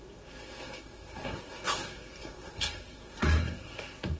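Kitchen handling noises: a few light knocks, then one loud, sharp knock with a short ring-off about three and a half seconds in, and two smaller knocks near the end.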